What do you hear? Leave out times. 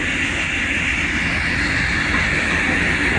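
Multi-blade rip saw line running in a wood-processing factory: a steady high whine over a low rumble, with a few knocks of timber on the machine.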